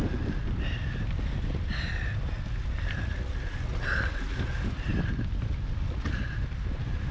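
Wind buffeting a handlebar-mounted action camera and the rumble of a mountain bike descending a trail. Short high squeals recur irregularly about once a second.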